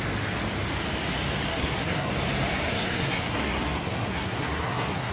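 Steady outdoor background noise of road traffic and wind, an even rushing with a low rumble underneath.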